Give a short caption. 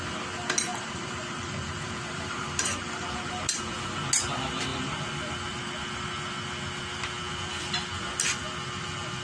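A metal spoon stirring ground meat, green beans and leafy greens in a stainless steel pan, with several sharp clinks of the spoon against the pan over a steady frying sizzle.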